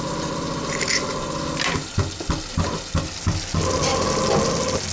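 Thick tomato-onion masala gravy bubbling in a pan, giving a run of irregular soft pops from about two seconds in, over a steady low hum.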